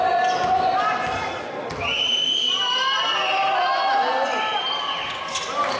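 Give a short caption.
Basketball bouncing on a hardwood gym floor during live play, with many short sharp strikes and shouting voices echoing around a large sports hall.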